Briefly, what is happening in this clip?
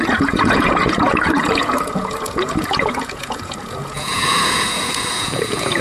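Scuba diver breathing through a regulator underwater.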